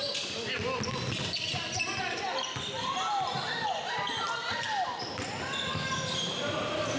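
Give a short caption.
A basketball bouncing on a hardwood gym floor during play, with players' and onlookers' voices, all echoing in a large gym.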